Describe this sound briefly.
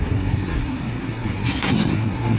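Sumitomo 350 hydraulic excavator's diesel engine running steadily under load as it digs soil and swings it to a dump truck.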